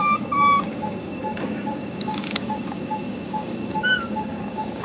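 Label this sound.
animal call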